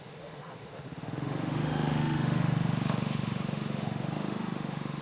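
A motor vehicle's engine passing by: it swells up about one and a half seconds in, is loudest in the middle, and slowly fades away toward the end.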